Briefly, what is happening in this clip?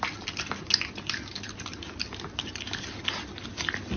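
Raccoon chewing food taken from a hand: faint, irregular bites and mouth clicks.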